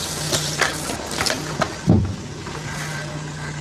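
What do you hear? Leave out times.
Scattered knocks and rustles of someone rummaging through bedding and belongings.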